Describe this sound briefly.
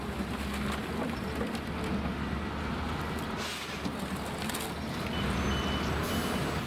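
Diesel engine of heavy construction machinery running steadily, with scattered knocks and clatter.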